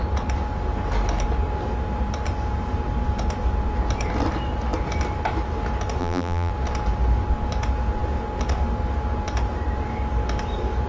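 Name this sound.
clicks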